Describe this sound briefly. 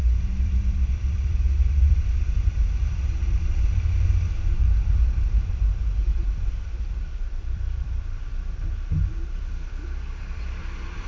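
A car driving, heard through a camera mounted outside on its body beside the front wheel: a steady low rumble of road and wind noise.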